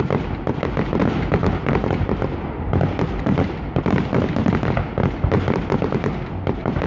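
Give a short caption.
Fireworks display: a rapid barrage of aerial shells bursting and crackling.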